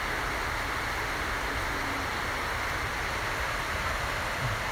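A steady, even hiss with no words.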